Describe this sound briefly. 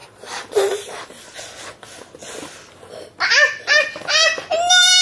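A child blowing up a latex balloon.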